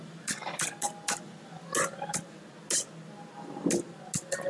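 Computer keyboard being typed on: about a dozen separate key clicks at an uneven pace, with pauses between short runs.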